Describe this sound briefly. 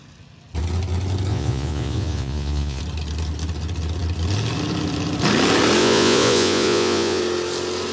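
Pickup truck engines revving hard as the trucks launch side by side down a dirt drag strip, the engine note climbing in pitch as they accelerate. Several short runs follow one another.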